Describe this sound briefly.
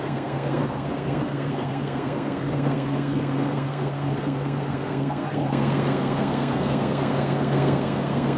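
A motor-driven sprayer hums steadily while its jet hisses onto a board surface.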